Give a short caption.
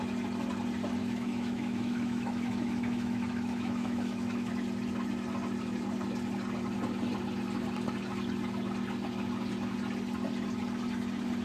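Saltwater aquarium pumps running: a steady electric hum over the even rush and trickle of circulating water.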